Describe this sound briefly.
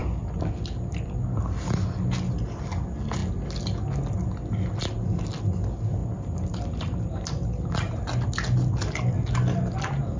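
A person chewing mouthfuls of veg fried rice and chicken rezala gravy, with close, wet mouth sounds, many small irregular clicks and an occasional crunch.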